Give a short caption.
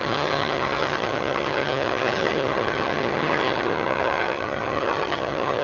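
Freight train of tank cars and boxcars rolling past close by, its steel wheels clicking steadily over the rail joints in continuous wheel-and-rail noise.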